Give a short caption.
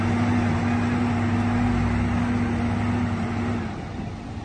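Diesel wheel loaders, a Cat 980 among them, running while they dump dirt into a dump truck.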